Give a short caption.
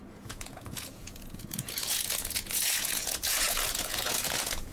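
Foil baseball-card pack wrapper being torn open and crinkled by hand.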